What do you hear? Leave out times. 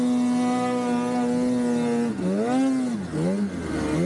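Naturally aspirated Polaris Khaos two-stroke snowmobile engine under way.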